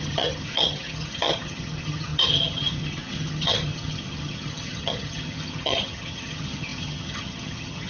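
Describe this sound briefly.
Metal spatula knocking and scraping against a wok while stir-frying: about twenty irregular clanks with a short ring, over a steady low hiss.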